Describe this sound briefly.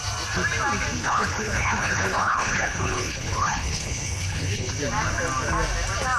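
Several people's voices talking at once, overlapping and indistinct, over a steady high-pitched drone.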